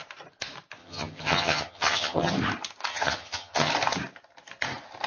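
Stiff clear plastic blister packaging crackling and clicking in irregular bursts as hands bend and pull at it to free an action figure held fast inside.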